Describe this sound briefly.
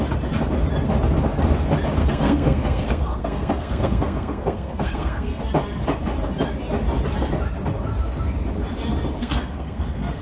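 Cabin running noise of a JR West 113 series electric train pulling out of a station: a steady rumble with scattered wheel clicks and knocks.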